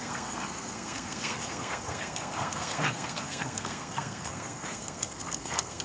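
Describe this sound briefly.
A golden retriever and a German Shepherd mix puppy play-wrestling: scuffling, mouth noises and many short clicks of claws on the stone patio.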